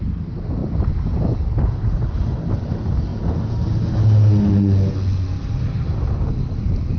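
Small twin-engine propeller plane flying low overhead on landing approach, with a steady low engine drone. About four and a half seconds in, as it passes over, the sound swells and drops in pitch.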